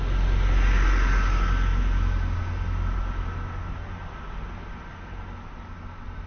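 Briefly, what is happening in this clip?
A car driving past on a narrow street.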